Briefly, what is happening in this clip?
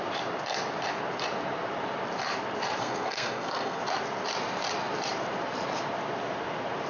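A few sharp knocks and scrapes of a metal bench scraper on a wooden cutting board.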